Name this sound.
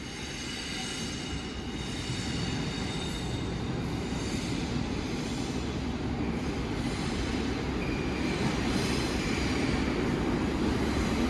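diesel locomotive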